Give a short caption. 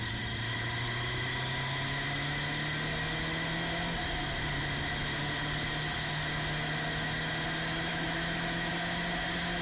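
Formula Ford racing car's engine at speed, heard from the cockpit, its pitch climbing and dropping again and again as the car accelerates and slows for the corners. A steady high whine sits above the engine note.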